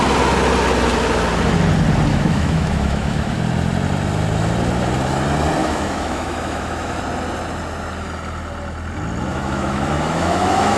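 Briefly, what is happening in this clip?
Several off-road 4x4s, among them a Toyota FJ Cruiser and a UAZ, drive one after another through deep mud. Their engines rev up and down under load, over the rush of tyres churning mud and water.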